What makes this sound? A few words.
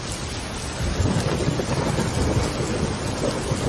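thunderstorm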